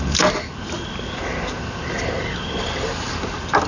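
Two sharp snaps of rotten wooden handle scale being broken off an old machete's tang, the first about half a second in and the second near the end.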